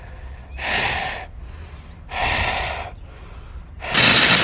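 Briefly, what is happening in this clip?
A person breathing heavily through the mouth.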